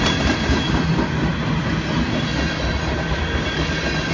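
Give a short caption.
Freight train tank cars and a covered hopper rolling past, their steel wheels clattering steadily over the rail joints, with a thin high squeal from the running gear.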